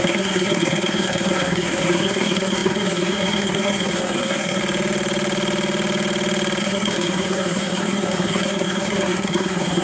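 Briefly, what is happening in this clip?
Milling machine running steadily with an even hum, its 10 DP gear cutter milling the last tooth space of a 13-tooth gear.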